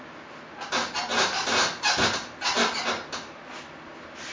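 A quick run of scraping and knocking handling noises from hands and parts being worked in a VW Beetle's engine compartment, densest in the middle second or two, with a few single clicks around it.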